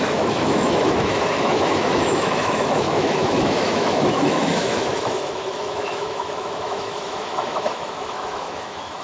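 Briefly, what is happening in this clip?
Chennai suburban electric multiple unit (EMU) local train passing close by, its wheels clattering over the rail joints.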